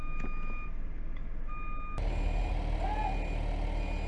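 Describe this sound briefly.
Crane truck's engine running steadily, with its warning alarm beeping over and over in short beeps of one high tone.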